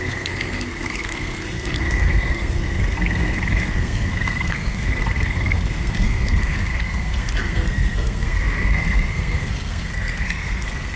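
A chorus of frogs calling in repeated trills, each about a second long, over a low rumble. It cuts off suddenly near the end.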